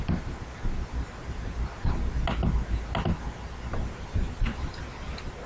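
A few scattered computer mouse clicks, two of them close together a little over two seconds in, as the PDF viewer's zoom-in button is pressed.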